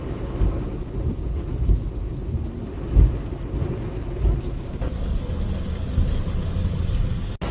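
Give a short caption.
Heavy rain pouring down and splashing on wet, puddled ground.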